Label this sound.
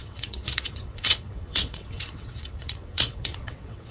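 toy packaging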